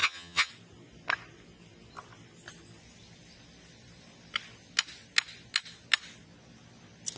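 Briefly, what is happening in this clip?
Wood being worked by hand: four rasping strokes of a blade or saw across wood.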